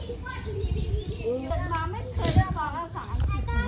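Children's voices talking and calling out, high-pitched and getting busier about halfway through, over a low rumble.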